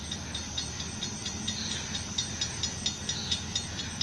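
Low rumble of an approaching freight train's diesel locomotives, still some distance off, with a steady run of high ticks, about four to five a second, over it.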